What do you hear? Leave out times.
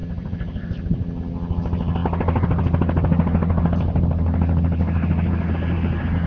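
Bell 206 LongRanger helicopter flying low, its two-bladed main rotor beating rapidly over a steady turbine hum.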